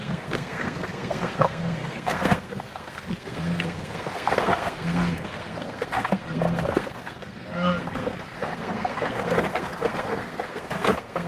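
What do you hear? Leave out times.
Lioness growling as she attacks a wildebeest herd, amid a commotion of sudden knocks and splashes.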